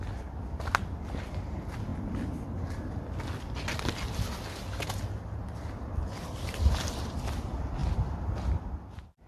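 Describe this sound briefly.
Footsteps along a dirt woodland path.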